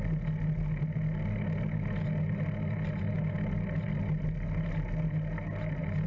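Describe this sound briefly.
Mountain bike in motion, heard through a camera clamped to its seat post.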